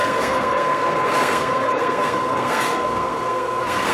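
3D Systems ProJet 660Pro full-colour powder-and-ink 3D printer running a build: a steady mechanical whir with a constant high tone, and a hiss that swells and fades every second or so.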